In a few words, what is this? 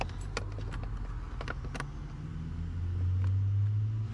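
wiring connectors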